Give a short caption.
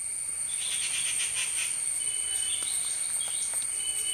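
Forest ambience: a few faint bird calls.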